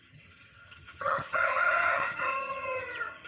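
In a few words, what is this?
rooster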